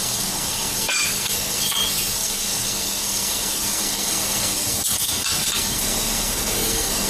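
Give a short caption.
Stick (arc) welder striking two short tack welds on steel tubing, each a brief crackling hiss.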